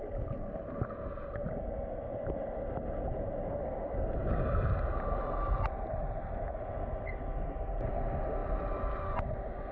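Underwater sound picked up by a GoPro in its waterproof housing: a steady muffled rumble with a constant hum running through it, and a few sharp clicks.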